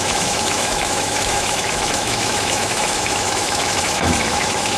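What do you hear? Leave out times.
Meatballs in tomato sauce bubbling and sizzling in a frying pan.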